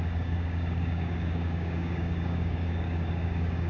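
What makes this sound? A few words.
turboprop airliner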